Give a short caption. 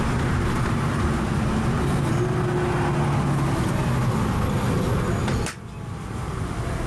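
Inside a NABI 40-SFW transit bus cruising at highway speed: the steady rumble of its rear-mounted Cummins ISL9 diesel and tyre and road noise.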